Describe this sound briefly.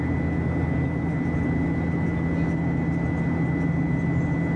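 Steady airliner cabin noise in flight: an even drone of engines and airflow, with a thin steady whine high above it.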